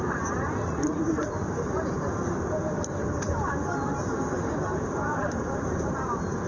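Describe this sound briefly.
A busy, steady din of voices and traffic-like noise.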